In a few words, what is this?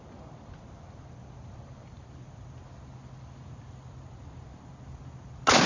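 rifle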